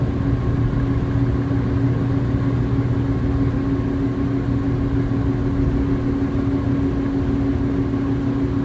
Ceiling Fan Closeup Hum
NOT IN STEREO. Hum of my ceiling fan.
Setup:
Zoom H1 (for stereo sounds)
Rode Videomic NTG (for mono sounds)
fan, hum, ceiling-fan